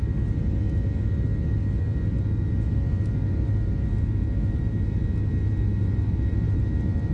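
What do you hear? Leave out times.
Airliner engines heard from inside the cabin while the plane taxis: a steady low rumble.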